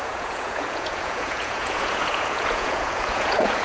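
Fast river current rushing steadily around a wading angler, with one brief knock about three and a half seconds in.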